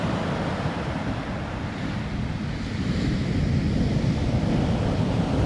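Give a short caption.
Ocean surf breaking and washing up a sandy beach, a steady rushing wash, with wind buffeting the microphone.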